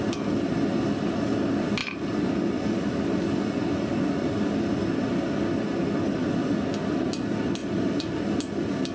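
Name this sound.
hammer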